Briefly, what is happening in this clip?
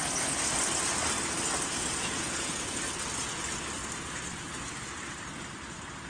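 Narrow-gauge train with a diesel locomotive running away along the track, its engine and rail noise fading steadily.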